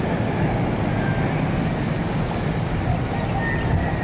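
Steady low rumbling outdoor noise, with a distant rooster beginning to crow near the end.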